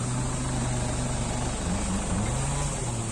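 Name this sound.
truck engine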